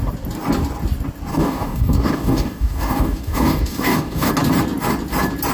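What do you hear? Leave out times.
Irregular knocks, scrapes and rubbing of gear being handled against wood, as a portable propane grill is readied.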